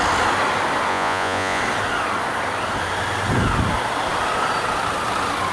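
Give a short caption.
Steady traffic noise in a tunnel from an articulated city bus running alongside and the motorcycle's own engine, with a wavering whine and three short low thumps.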